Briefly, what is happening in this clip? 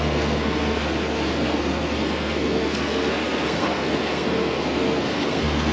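Whitewater rapids of a wide river rushing over rocks in a loud, steady, unbroken wash of noise.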